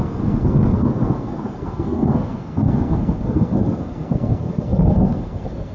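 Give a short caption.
A faint, steady, high whir, plausibly the bandsaw cutting the plastic lure lip.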